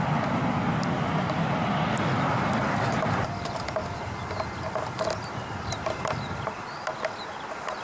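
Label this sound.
jet airliner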